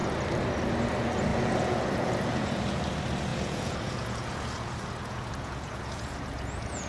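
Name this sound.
pouring water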